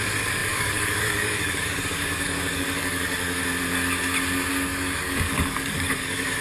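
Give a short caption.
Motorcycle engine heard from on board, running at low revs at slow town speed.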